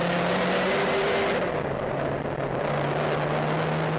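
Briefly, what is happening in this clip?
Race car's engine heard from onboard, running hard at racing speed; its note climbs and drops several times as the driver accelerates and lifts for the corners.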